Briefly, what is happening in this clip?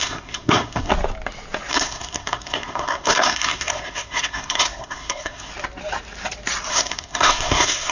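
Trading-card box packaging being unwrapped and opened by hand: irregular crinkling and tearing of the wrapping, with a few sharp knocks as the boxes are handled.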